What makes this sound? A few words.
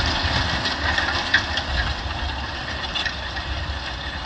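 tractor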